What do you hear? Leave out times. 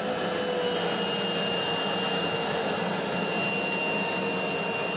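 Shop-Vac Pro wet/dry shop vacuum running steadily, its motor giving a high, even whine.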